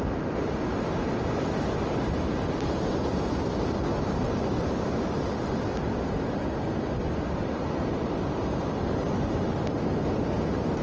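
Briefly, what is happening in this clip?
Steady rush of heavy surf breaking, mixed with wind buffeting the microphone.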